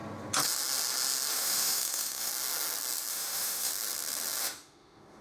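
Electric welding arc laying a tack weld on a motor mounting plate: a steady hiss that starts suddenly about half a second in and cuts off about four seconds later.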